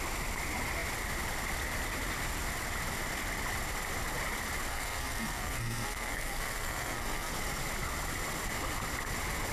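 Shallow creek water running over a gravel bed and riffles, a steady rushing babble.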